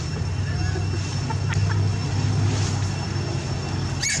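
Steady low rumble, with a few short high squeals from a baby long-tailed macaque near the end while an adult male holds it down.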